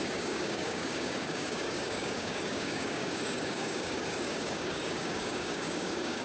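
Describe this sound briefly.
Steady rush of flowing river water over rocks.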